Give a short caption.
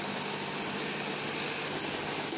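New Holland 3630 tractor's diesel engine running steadily while it drives a PTO mini round baler gathering sugarcane bagasse.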